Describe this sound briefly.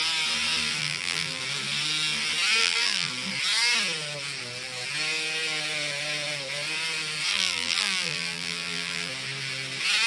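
Handheld rotary tool running with a small polishing wheel buffing a steel putty knife blade, its motor pitch sagging and rising again and again as the wheel is worked against the metal.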